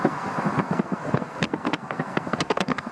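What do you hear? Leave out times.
Road and tyre noise of a car driving on the elevated highway, heard from inside the car.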